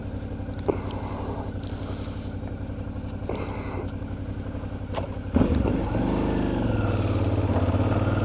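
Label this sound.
motorcycle engine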